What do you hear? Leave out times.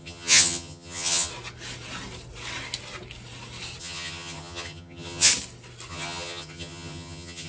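Clear plastic protective film on a diamond-painting canvas rustling as it is swept flat with a hand and a flat scraper to push the air out, in a string of short, irregular strokes.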